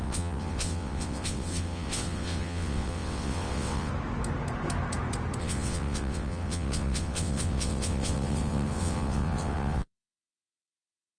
Barber hair brushing.